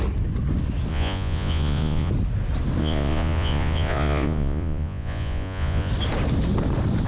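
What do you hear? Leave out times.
Wind buffeting a helmet- or body-mounted GoPro's microphone during a fast mountain-bike run down a bike-park trail, a steady loud rush. A few small knocks and rattles from the bike sound through it.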